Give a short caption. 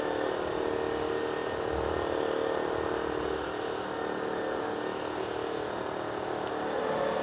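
Xiaomi JIMMY JV63 cordless stick vacuum's brushless motor running steadily with a whine. It is switched up through its suction levels.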